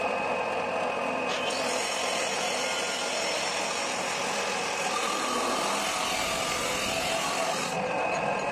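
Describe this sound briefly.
A power tool working metal: a steady, harsh grinding noise with a motor whine, starting abruptly.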